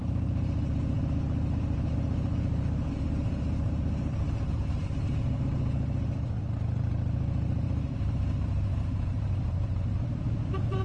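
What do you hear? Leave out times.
Harley-Davidson big-twin V-twin motorcycle engine running steadily while riding a gravel road.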